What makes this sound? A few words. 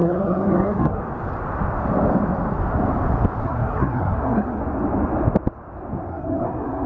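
jet aircraft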